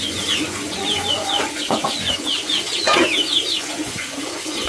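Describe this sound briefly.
Birds chirping throughout in many short, quick downward chirps, over a steady low hum.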